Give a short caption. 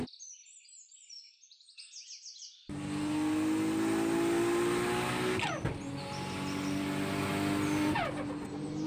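Turbocharged straight-six of a Nissan Skyline R34 accelerating hard.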